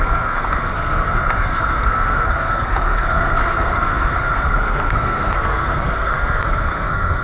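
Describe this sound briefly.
Electric scooter riding on a paved road: a steady low rumble of wind and road vibration on the handlebar-mounted microphone.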